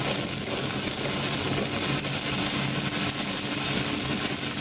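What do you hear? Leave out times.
Robotic arc welding on a forklift mast: the robot torch's welding arc gives a steady, continuous crackling hiss, with a steady low hum underneath.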